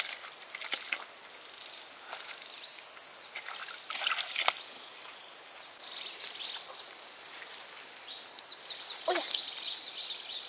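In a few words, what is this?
insects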